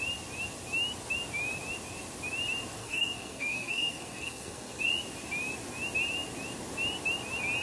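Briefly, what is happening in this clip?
A faint chorus of frogs.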